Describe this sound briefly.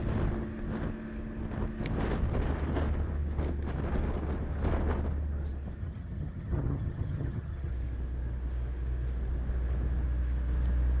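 Steady low hum of a motor vehicle's engine running close by.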